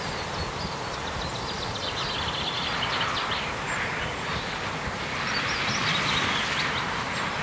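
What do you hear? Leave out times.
Steady traffic noise from the A7 autobahn, swelling and easing as vehicles pass.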